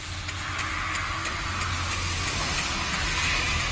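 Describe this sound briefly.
Truck engine idling inside the closed cab: a steady low hum under a hiss of rain that slowly grows louder.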